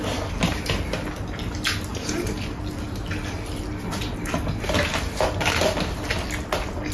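Hands squishing and mixing rice with chicken curry gravy on metal plates, with chewing and scattered small clicks of fingers and food against the metal.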